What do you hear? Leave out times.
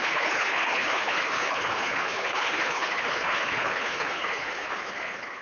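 Audience applauding steadily.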